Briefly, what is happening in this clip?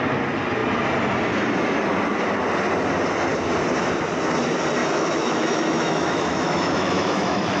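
Airbus A340-300 with four CFM56 turbofans flying low overhead, landing gear down: a loud, steady jet rush with faint whining tones that slowly fall in pitch.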